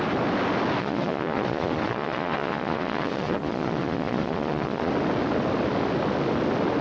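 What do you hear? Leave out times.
Rotax 582 two-stroke engine and pusher propeller of an ultralight trike running steadily in flight, mixed with heavy wind noise rushing over the microphone.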